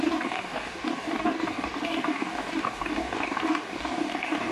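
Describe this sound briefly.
Water running steadily into a concrete trout pond, a continuous pouring and splashing flow.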